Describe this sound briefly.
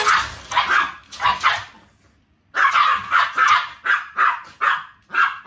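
Small dog barking in quick, sharp, repeated barks.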